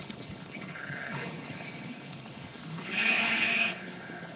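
White Dorper ewe bleating once, a loud, quavering call lasting about a second, starting about three seconds in. A fainter call sounds about a second in.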